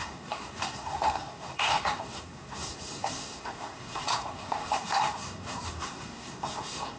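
Damp cloth rubbing over the plastic dust bin of a Roomba 600-series robot vacuum, wiping off the last dust, with a few light clicks and knocks of the plastic bin being handled. The clearest knocks come about two seconds in and again around five seconds.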